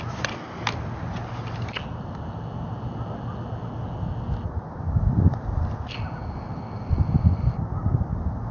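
Canon PowerShot SX510 HS's lens zoom motor whirring faintly through the camera's own built-in microphone, once for a few seconds early on and again briefly after the middle, over outdoor ambience. Two brief low rumbles on the microphone, about halfway through and again shortly after, are the loudest sounds.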